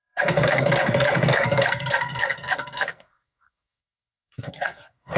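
Industrial sewing machine stitching vinyl: one run of about two and a half seconds at about five stitches a second, tapering off as it stops, then two short bursts of stitching near the end.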